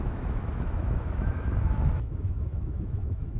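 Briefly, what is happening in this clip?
Model railway train running along the track, heard from a camera carried on the train.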